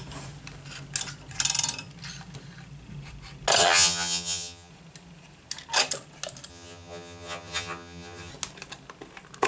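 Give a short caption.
LOMO Lubitel 166 plastic-bodied twin-lens reflex camera being handled and worked by hand.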